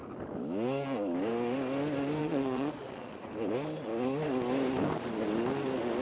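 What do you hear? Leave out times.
KTM 250 SX two-stroke single-cylinder motocross engine racing on track, revving up and falling back again and again with throttle and gear changes.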